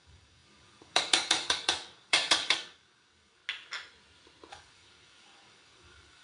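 Kitchen bowls clinking together: two quick runs of sharp taps, about half a second in and again a second later, then a few single knocks.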